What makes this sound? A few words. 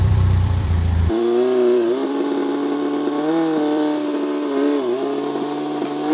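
car engine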